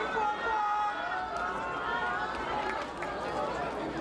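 A crowd's overlapping voices: many people talking at once, with no single speaker standing out.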